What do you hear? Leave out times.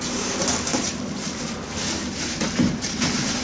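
Plastic wrapping and cardboard packaging rustling and crinkling as it is handled inside a cardboard box, with scattered light scrapes and knocks.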